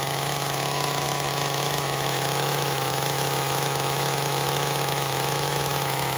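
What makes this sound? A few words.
chainsaw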